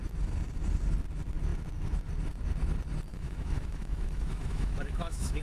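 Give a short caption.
Steady low road and engine rumble inside a car cabin at freeway speed.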